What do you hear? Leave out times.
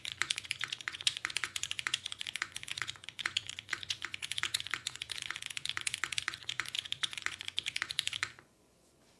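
Continuous fast typing on an Iron165 polycarbonate-case custom keyboard with lubed Gateron Oil King linear switches on an ABS plate, no dampening, and GMK keycaps: a dense stream of key clacks.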